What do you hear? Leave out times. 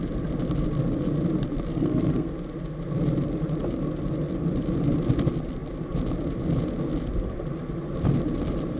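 Steady rush of wind and road noise on a bike-mounted Contour+ action camera riding in a road-race bunch at about 40 km/h, with frequent small knocks and rattles from the shaking camera mount.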